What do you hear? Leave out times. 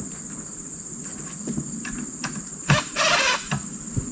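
Insects droning in a steady high-pitched chorus.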